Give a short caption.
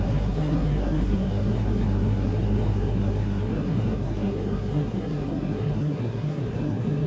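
Volvo wheel loader's diesel engine running steadily as it scrapes manure along the barn alley.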